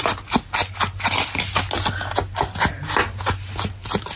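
A foam ink blending tool dabbing and rubbing ink onto the edges of a small paper square: a run of irregular soft taps and paper scuffs, with one sharper tap about three seconds in.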